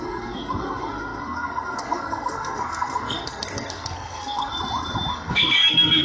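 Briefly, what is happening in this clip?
A siren sounding in runs of fast, repeated rising-and-falling whoops that stop and start several times, over a steady low road-traffic rumble.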